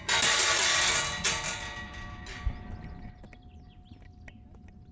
Abschrankungen der Kuhweiden auf dem Weg zur Wasserfallen und der einzigen Luftseilbahn im Baselland